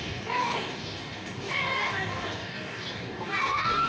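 Distant children's voices calling out three times, short and high-pitched, the last one the loudest, over faint steady outdoor background noise.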